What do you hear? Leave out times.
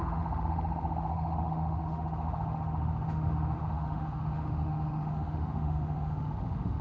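Highway traffic passing, a steady low rumble.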